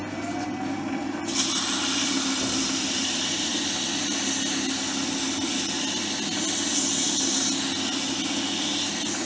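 Hobby lathe running with a low hum while a gloved hand holds an abrasive against the spinning knurled stainless-steel workpiece, giving a steady hiss that starts about one and a half seconds in.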